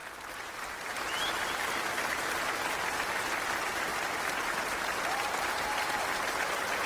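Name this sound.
applause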